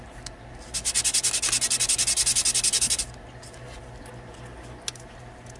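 A tiny thin wooden piece rubbed back and forth by hand on sandpaper: a quick run of rapid scratchy strokes lasting about two seconds, then a single light click near the end.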